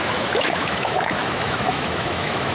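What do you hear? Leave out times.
Mountain stream water rushing steadily over rocks.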